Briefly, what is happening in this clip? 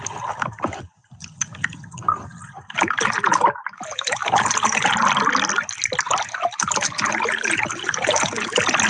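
Seawater sloshing and splashing around a camera held at the surface, with gurgling as it dips under the water in long noisy surges.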